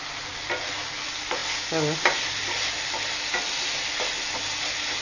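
Chopped vegetables sizzling in oil in a kadai while a wooden spatula stirs them, with a steady hiss and small irregular scrapes and taps of the spatula against the pan every second or so.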